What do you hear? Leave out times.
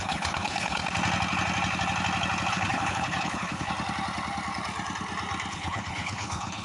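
Sifang single-cylinder diesel engine driving a vertical irrigation pump being started: a rising whir.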